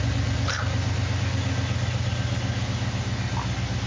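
Engine idling, a steady low hum with an even pulse.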